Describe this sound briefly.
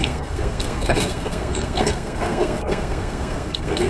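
Lock pick raking across the pins of a pin-tumbler lock held under a tension wrench: a run of light, irregular metal clicks and scrapes.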